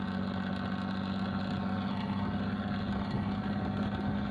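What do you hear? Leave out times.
Hino AK bus's diesel engine exhaust running steadily under way, heard from close behind the tailpipe.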